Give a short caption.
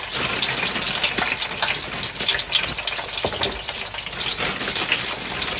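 French fries deep-frying in bubbling oil in an electric deep fryer's wire basket: a steady dense sizzle and crackle, with a couple of sharper pops.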